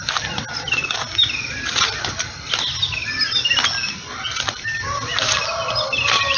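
Several birds chirping and calling with short, quick up-and-down notes, faint, with a few sharp clicks now and then.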